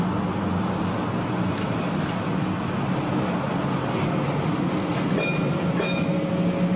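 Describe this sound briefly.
Vintage W2-class electric tram rolling steadily along street track, heard from the front of the car: a constant low hum of the motors and wheels on the rails, with a few light clicks.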